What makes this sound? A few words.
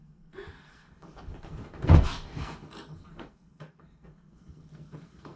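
body on mattress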